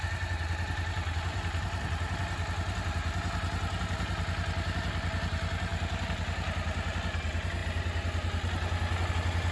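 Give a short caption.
A 2002 Suzuki DL1000 V-Strom's 996 cc V-twin idling steadily.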